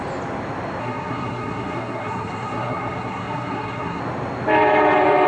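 A steady rumble, then near the end a loud train horn sounds, a multi-note chord held steady.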